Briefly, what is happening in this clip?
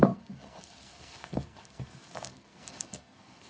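Leather bridle with metal rings, buckles and bit being turned over by hand on a cloth: a series of soft knocks and metal clinks.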